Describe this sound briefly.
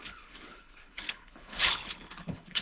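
Irregular run of metallic clattering and scraping strokes, some with a faint ring, like metal pots, dishes or utensils being handled.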